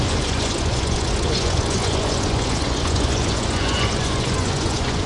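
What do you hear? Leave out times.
Steady din of distant construction machinery: a continuous rumble and hiss with no distinct knocks or pauses.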